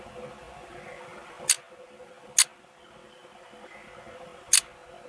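Three sharp computer mouse clicks, the first two about a second apart and the third about two seconds later, over a faint steady hum.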